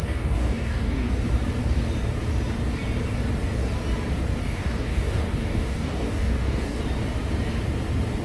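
City bus running, heard from inside the passenger cabin: a steady low rumble of engine and road noise.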